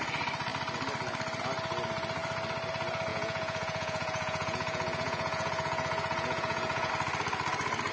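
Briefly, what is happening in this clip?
Walk-behind power tiller's single-cylinder diesel engine running steadily under load with a fast, even knocking beat while its rotary tines dig a furrow.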